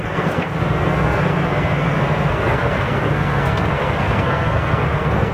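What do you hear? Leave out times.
Off-road vehicle's engine running as it drives a rough dirt trail, over the noise of the ride.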